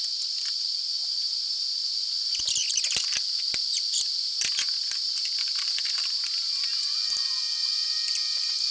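TIG welding arc tack-welding the corners of a steel angle frame: a steady high-pitched buzz with hiss, broken by a few sharp clicks.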